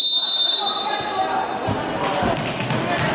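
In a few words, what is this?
whistle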